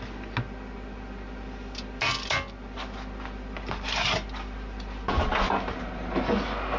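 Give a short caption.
Metal tray, foil and oven rack clinking and knocking as a foil-wrapped, resin-soaked wood blank is handled and slid into a countertop toaster oven for heat curing.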